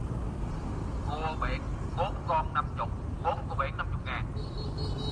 Speech > Solo speech
Của Biển Bốn Con 50, Bốn Của Biển 50 Ngàn
Man sell crab. Record use iPhone 7 Plus 2024.12.23 17:08